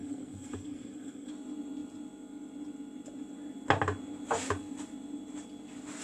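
Kitchen knife chopping red pepper on a chopping board: a few irregular sharp knocks, the loudest about four seconds in, over a steady low hum.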